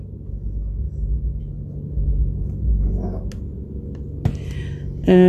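Low room rumble with faint handling sounds of a soft plastic baby-wipes pack and a single sharp click a little before the end. A long, drawn-out spoken 'and' begins near the end.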